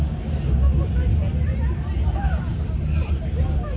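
Bombardier M5000 tram running, a steady low rumble heard from inside the passenger car, with passengers' voices chattering faintly over it.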